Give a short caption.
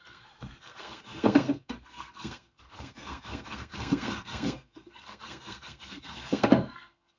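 A soap-loaded scouring sponge scrubbed hard over the metal bars of a greasy oven rack.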